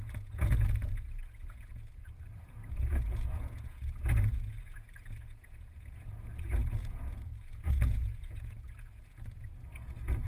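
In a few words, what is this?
rowing boat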